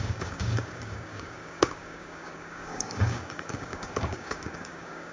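Typing on a computer keyboard: sharp key clicks in short irregular runs with pauses between them, mixed with a few duller thumps.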